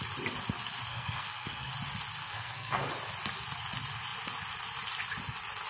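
Rice-flour and jaggery dough disc deep-frying in hot oil and ghee: a steady sizzle with scattered small crackles, and one sharper click about three seconds in.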